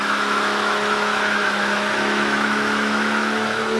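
Four-wheel drive's engine held at high revs while its tyres spin on wet concrete, with a steady hiss of spinning tyres and water spray under the engine note. The engine note climbs slightly near the end.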